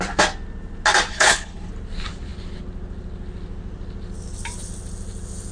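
Metal and utensil clinks as cooked waffles are lifted out of an electric waffle maker and set on a metal cookie sheet, the loudest two about one and a half seconds in. A steady high hiss starts about four seconds in, over a low appliance hum.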